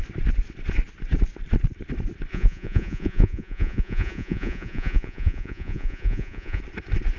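A dog running on a leaf-covered trail, heard through a camera strapped to its back: quick, irregular thumps of its strides jolting the mount, about three a second, over a rustling hiss.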